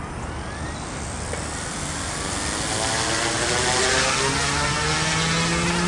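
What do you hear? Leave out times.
OMPHOBBY M2 electric RC helicopter spooling up, its direct-drive main and tail rotor motors whining.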